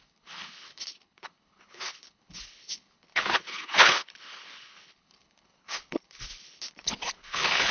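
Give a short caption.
Shovel digging and scraping into thawing snow piled against a log cabin's base.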